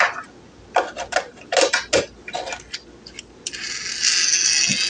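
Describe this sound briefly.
A few clicks and knocks.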